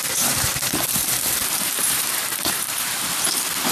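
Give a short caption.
A metal utensil clinking and scraping against a camp pan and plate as cooked chicken is lifted off a small fire.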